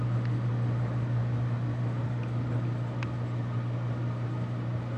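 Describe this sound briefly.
Steady low machine hum with a fainter higher whine, unchanging throughout, with a few faint ticks.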